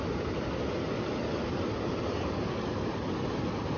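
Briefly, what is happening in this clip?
Steady rush of fast-flowing river water.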